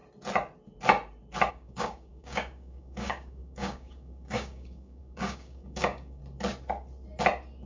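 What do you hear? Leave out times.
Knife chopping on a cutting board.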